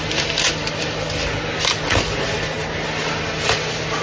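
Bubble wrap rustling and crinkling as it is handled and pulled open, with a few short sharp crackles, the loudest just past two seconds in, over a steady low hum.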